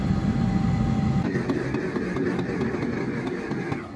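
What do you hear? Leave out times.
Commercial gas wok burner running under a wok, with a steel ladle scraping and knocking against the wok as broccoli and egg are stir-fried.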